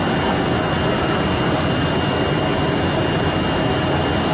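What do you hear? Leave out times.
CNC flatbed cutting table with conveyor running as its cutting head works across printed sticker film: a steady machine whir with a faint high whine.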